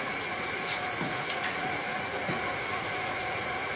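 Steady background hum of room machinery with a constant high whine, broken by a few faint light clicks and knocks.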